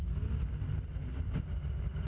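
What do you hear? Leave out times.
Volvo 940 rally car's engine heard from inside the cabin.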